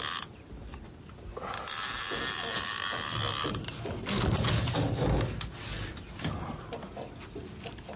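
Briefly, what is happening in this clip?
Fishing reel's drag buzzing as line is pulled off by a hooked blue catfish, in two runs with a short pause between them.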